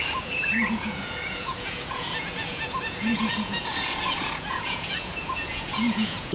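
Wild birds calling in the bush: overlapping chirps and whistles, with a low call of three or four notes repeating every two to three seconds. A short low knock near the end.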